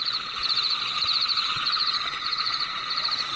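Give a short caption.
Night-time animal chorus of insects and frogs.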